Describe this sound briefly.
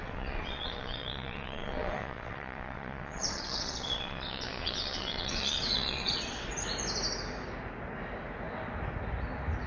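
A songbird singing a long run of short, high twittering phrases with brief gaps between them, over a steady low background hum.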